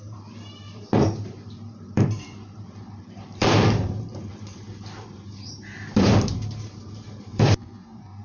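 A hammer striking a hard-candy lollipop on a tabletop five times, each blow a sharp crack as the candy shatters. The third and fifth blows are the loudest.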